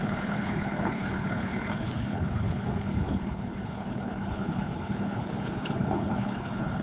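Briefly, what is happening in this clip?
JCB backhoe loader's diesel engine running steadily at low revs while its front loader lowers a concrete drain pipe into a trench, with a few light knocks.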